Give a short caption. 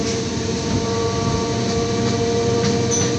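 Electric multiple unit (MEMU) train running, heard from its open doorway.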